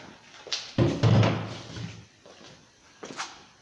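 A dull thump as a handheld power tool is put down or picked up on a workbench, with a few light handling clicks near the end.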